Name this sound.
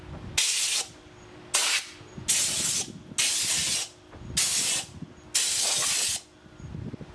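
welder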